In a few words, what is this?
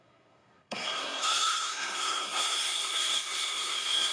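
circular saw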